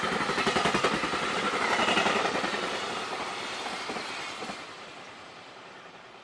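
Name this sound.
freight train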